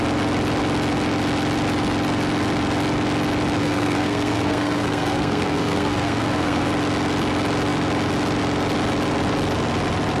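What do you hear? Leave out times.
Loud, steady engine drone with a constant hum that holds one pitch throughout.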